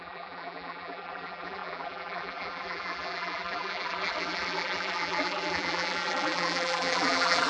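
A large aircraft approaching, its engine noise growing steadily louder over several seconds. Faint whining tones slowly fall in pitch as it nears.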